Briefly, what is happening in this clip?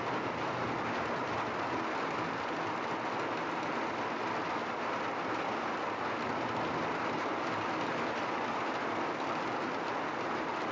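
Heavy cloudburst rain falling hard and steadily, an even hiss that does not let up.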